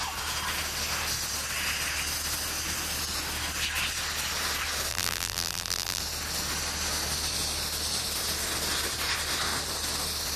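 Garden hose pistol-grip spray nozzle jetting a steady, hissing spray of water onto a ladyfish on a wooden cutting board, blasting the scales off.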